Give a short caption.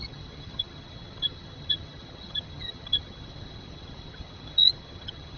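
Killdeer at the nest giving short, high peeps.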